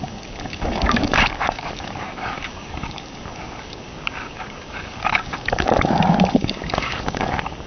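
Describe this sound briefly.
Muffled water sounds through an underwater camera housing.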